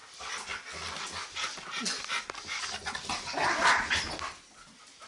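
A chocolate Labrador and a Pitbull puppy playing tug-of-war over a plush toy: irregular scuffling, panting and dog noises, with a louder burst about three and a half seconds in.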